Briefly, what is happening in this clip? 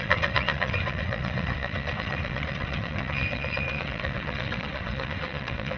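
Quarter-scale live steam train on 9-inch gauge track, hauled by a copy of Denver & Rio Grande locomotive #268, running past at a distance.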